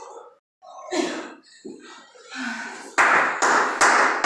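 Hands clapping in a steady rhythm, about two to three sharp claps a second, starting about three seconds in. Faint voices come before the claps.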